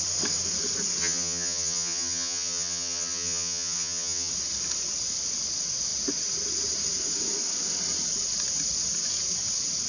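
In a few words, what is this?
insects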